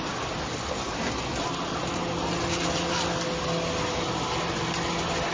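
Pan-fried buns (shuijianbao) sizzling in hot oil in a wide flat pan, a steady crackling hiss, with a couple of sharp clicks about three and five seconds in.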